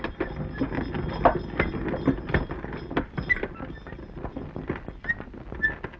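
Bullock cart drawn by two oxen, rolling: an irregular run of knocks and clops from the hooves and the wooden spoked wheels, the loudest about one and a half seconds in. A few faint short high tones sound among them.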